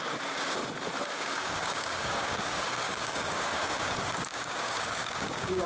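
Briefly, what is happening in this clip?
Steady rain falling on a wet road.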